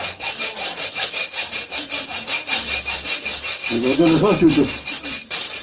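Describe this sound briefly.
Hand saw cutting wood in quick, even back-and-forth strokes.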